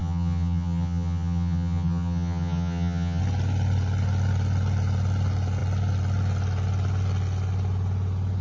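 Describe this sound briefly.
Monster truck engine.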